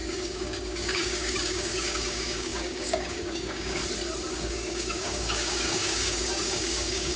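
Water running steadily over a low steady hum; the water noise grows louder about half a second in.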